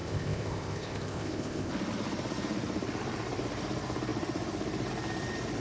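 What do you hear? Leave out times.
Loud, steady running of a Mi-8-type twin-turbine helicopter taxiing on the ground: rotor blade chop over the engines' turbine hum, with a faint high whine.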